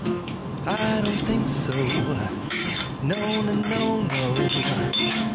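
A metal spoon clinks and scrapes against a glass bowl as a chopped salad is stirred, then a spoon scrapes blended cauliflower off a plate into the bowl. It makes a run of quick, irregular clinks and scrapes.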